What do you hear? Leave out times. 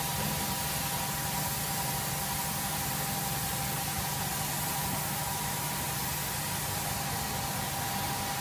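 Steady running noise from motorcycle tire vulcanizing press machinery: an even hiss over a low hum, with two steady whining tones.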